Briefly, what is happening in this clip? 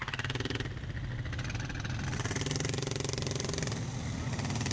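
ATV (quad bike) engine running steadily under the rider, heard from the machine itself, with tyre and mud noise as it rides a wet dirt trail.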